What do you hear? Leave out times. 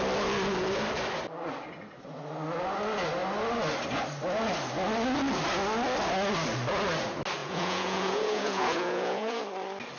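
Toyota Yaris WRC 2017 rally car's turbocharged 1.6-litre four-cylinder engine revving hard and falling away through gear changes on a gravel stage, over several separate passes, with gravel hissing under the tyres.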